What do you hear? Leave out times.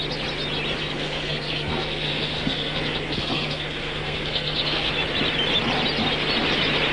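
A large flock of lesser flamingos calling together: a dense, continuous chatter of many overlapping voices, growing slowly louder.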